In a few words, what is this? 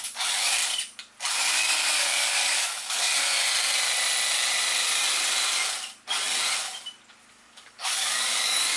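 electric knife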